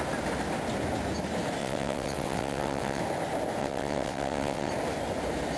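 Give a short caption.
Horn of a CSX GE ES44AH freight locomotive.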